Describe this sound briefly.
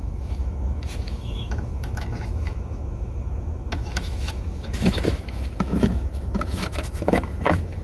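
Hard plastic clicking, knocking and rattling as the Trailblazer's underhood fuse box parts and plastic covers are handled and snapped into place.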